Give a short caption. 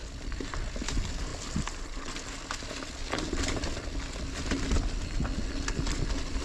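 Mountain bike being ridden down a rough trail covered in fallen leaves: a continuous crunching, crackling rush of tyres through the leaves, with many sharp clicks and knocks as the bike rattles over the rough ground.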